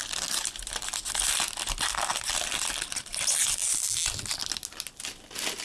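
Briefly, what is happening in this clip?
Plastic cello wrappers of trading-card packs being torn open and crinkled, with cards handled in between; an irregular crackle that comes and goes.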